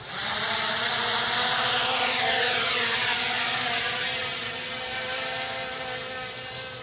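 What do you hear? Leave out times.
Small tricopter flying: three 1200kV brushless motors spinning 8x4 propellers, giving a loud steady buzzing whine.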